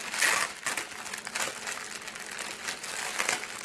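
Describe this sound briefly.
Plastic packaging crinkling and crackling as it is handled: a small clear bag and a bag of diamond painting drill packets being lifted and turned, with many quick sharp rustles.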